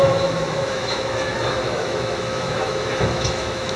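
Pause between phrases of the adhan: the muezzin's last held note dies away in the first half-second, leaving a steady low rumble of room noise.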